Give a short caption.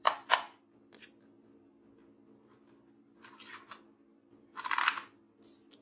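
Sharp plastic clicks of a toy AK-47 dart gun being handled and loaded with a suction-cup dart.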